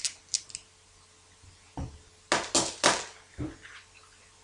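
Game dice being picked up and set down on a cardboard game board: a few light clicks, then a cluster of sharper knocks about two to three and a half seconds in.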